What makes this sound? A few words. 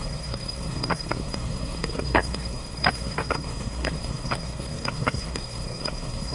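intercom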